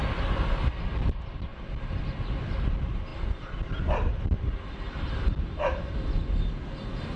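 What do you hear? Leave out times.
Twin-engine turboprop airliner taking off.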